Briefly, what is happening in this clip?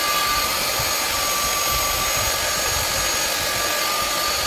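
Small handheld electric air pump running with a steady high whine as it inflates the rear tail section of an inflatable pool.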